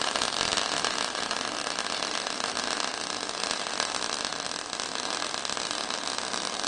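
MIG welding arc from an Everlast iMig 200 crackling and hissing steadily as a bead is laid on steel, run hot while the welder is being dialed in. It cuts off near the end as the trigger is released.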